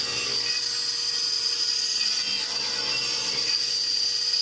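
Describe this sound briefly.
Table saw running with a steady high whine while its blade crosscuts strips from a maple panel on a crosscut sled.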